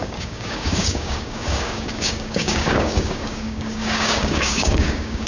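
Grapplers in gis scuffling on a foam mat: fabric rustling and bodies shifting and brushing the mat in short scuffs, with a heavier thump about four and a half seconds in.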